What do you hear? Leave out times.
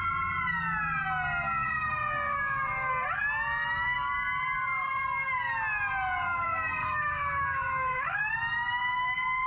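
Several fire-rescue vehicle sirens wailing at once, out of step with each other.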